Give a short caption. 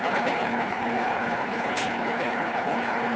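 Electric multiple unit train running over a bridge.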